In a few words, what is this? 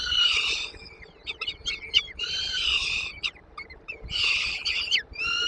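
peregrine falcon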